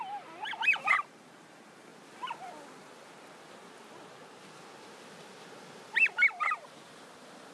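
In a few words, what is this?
dog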